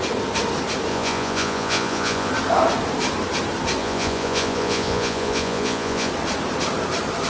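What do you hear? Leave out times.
Kapalabhati breathing: quick, forceful exhalations puffed out through the nostrils in a fast, even rhythm, repeating steadily.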